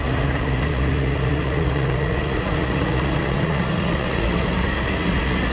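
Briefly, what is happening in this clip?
Race car engine at racing speed, heard from on board.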